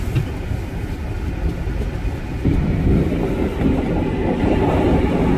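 Low rumble of a car driving slowly, heard from inside the cabin, growing louder about halfway through.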